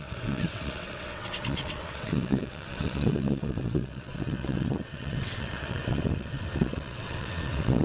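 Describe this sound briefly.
Tractor engine running, mixed with irregular, gusty wind rumble on the microphone.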